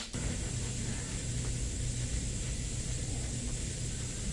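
Steady machine hum, low and even, with a faint high-pitched whine over it and no changes.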